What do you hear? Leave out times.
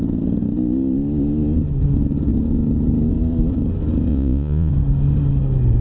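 KTM 300 EXC single-cylinder two-stroke enduro engine under riding load, its pitch climbing under throttle and dropping back again and again as the bike is ridden along a dirt singletrack.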